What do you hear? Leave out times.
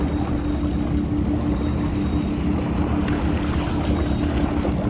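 Wind on the microphone and waves lapping at the water's edge, with a steady low hum under it.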